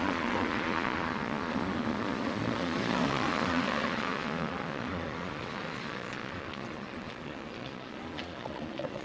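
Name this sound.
traffic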